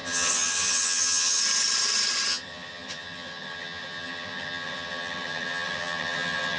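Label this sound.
wood lathe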